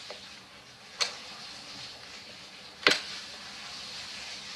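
Two sharp plastic clicks, about two seconds apart, from a Nerf blaster being handled, the second louder than the first.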